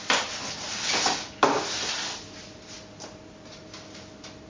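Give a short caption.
Packaging being handled while a microwave is unboxed: irregular bursts of rustling and scraping from the box and its packing.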